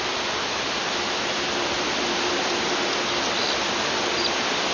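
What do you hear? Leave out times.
Steady outdoor hiss of wind and rippling river water.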